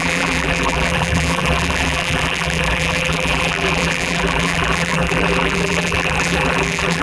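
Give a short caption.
A steady mechanical hum, like a motor or engine running nearby.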